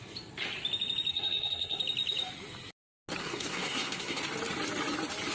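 A bird's high, rapid trill lasting about two seconds. Then, after a brief cut, water gushes steadily from a lever-operated hand well pump into a bucket as the handle is worked.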